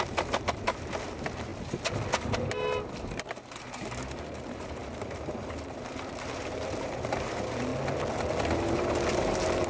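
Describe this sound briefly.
Steady rushing noise of a vehicle driving through storm wind and rain.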